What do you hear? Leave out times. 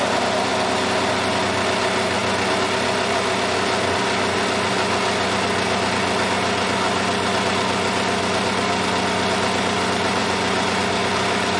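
Countertop blender running steadily, grinding cooked soybeans and water into a thick paste.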